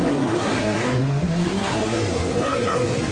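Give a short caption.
Several demolition derby minivans' and small trucks' engines running and revving at once, their pitches rising and falling over each other.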